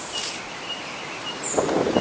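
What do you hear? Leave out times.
Outdoor ambience.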